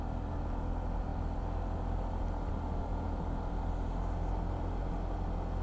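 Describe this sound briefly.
Steady riding noise from a Honda ADV150 scooter at cruising speed: an even drone of engine and wind rush at the rider's microphone, with no break or change.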